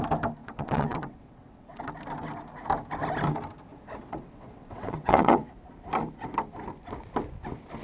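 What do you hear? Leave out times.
Axial SCX10 RC rock crawler's electric motor and gearbox whining in short, irregular throttle bursts as it climbs rock, with clicks and scrapes of the tyres and chassis on the stone.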